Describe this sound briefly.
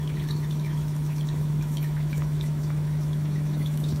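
A steady low hum with faint, scattered ticks over it.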